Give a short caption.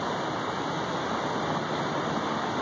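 Steady rain falling on a wet balcony table and railing, an even hiss that does not let up.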